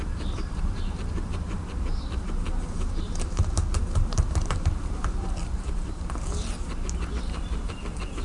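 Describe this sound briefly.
Guinea pig chewing corn leaves.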